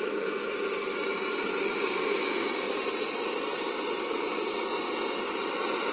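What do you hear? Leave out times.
Wilesco D-49 model steam engine running steadily under steam, turning a paddle wheel through a chain-and-sprocket drive: a dense, even mechanical clatter and hiss.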